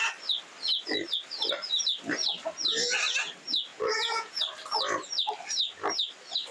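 Piglets grunting and oinking close by, in short irregular snorts, with a steady string of short, high, falling bird peeps several times a second.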